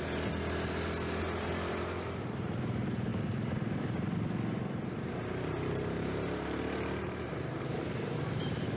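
Yamaha 115cc underbone motorcycle's single-cylinder four-stroke engine running while riding, its note rising and falling with the throttle, over tyre and road noise on wet tarmac. It fades in at the start.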